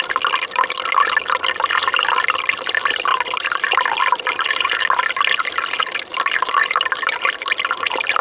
Soundscapes > Nature
Low Marble Stream
Recorded with Zoom H5 in a forest in switzerland
drops, stream, trickle, waterstream, river